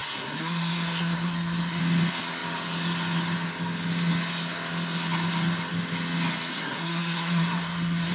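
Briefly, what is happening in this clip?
Echo SRM-3610 brush cutter's two-stroke engine running at high revs while its three-tooth blade cuts tall, thick weeds.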